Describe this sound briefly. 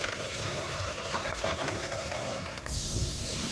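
Kitchen mixer tap running, its stream splashing into a plastic food container in a stainless-steel sink.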